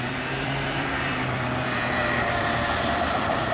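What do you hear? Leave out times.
Street traffic.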